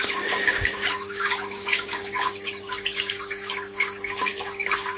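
Small 5-watt solar water pump, just reconnected as the load, running with a faint steady hum and water trickling.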